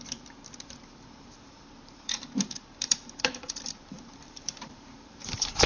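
Lego plastic pieces clicking and tapping as they are handled and turned, in irregular small clicks with a louder cluster near the end.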